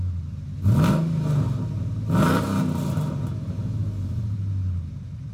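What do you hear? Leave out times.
Dodge Ram Daytona's 5.7 L Hemi V8, breathing through long-tube Pacesetter headers, a 3-inch Y-pipe and MagnaFlow bullet mufflers with no catalytic converters or resonators, idling with a deep steady exhaust note.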